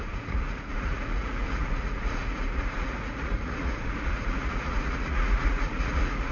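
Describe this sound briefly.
Honda CBF500 parallel-twin motorcycle riding at road speed, its engine mixed with steady wind and road noise as heard from a helmet-mounted camera.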